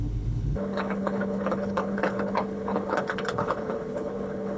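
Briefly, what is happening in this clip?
LEGO bricks being handled and pressed together: scattered sharp plastic clicks and taps.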